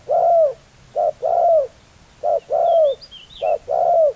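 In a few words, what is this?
dove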